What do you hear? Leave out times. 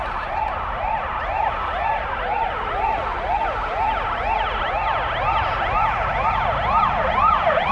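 Sirens of two Russian fire trucks on an emergency run, each a fast rising-and-falling yelp, overlapping at different pitches. They grow louder as the trucks approach and pass.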